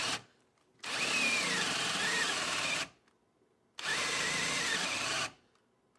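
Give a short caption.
HART cordless drill boring a 3/4-inch hole in lumber.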